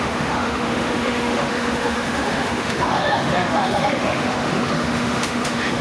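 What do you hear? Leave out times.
Busy outdoor crowd babble over a steady low hum, with hot oil sizzling in a large wok as giant papads fry.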